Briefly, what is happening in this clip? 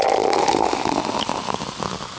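Wine being poured into a glass: a few clicks.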